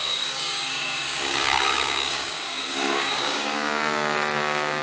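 Radio-controlled model helicopter in flight, manoeuvring. The pitch of its rotor and motor rises and falls as it changes attitude, and a thin high whine runs through the first part.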